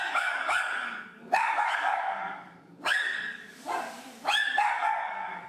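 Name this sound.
dog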